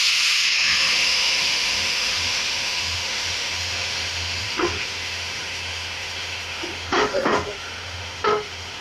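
Semolina cheela batter sizzling as it meets a hot, oiled nonstick tawa. The hiss is loudest at first and fades gradually as the batter sets. There are five short knocks in the middle stretch.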